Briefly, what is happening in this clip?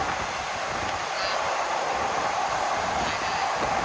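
Passenger train rolling slowly along the track, heard from an open carriage window.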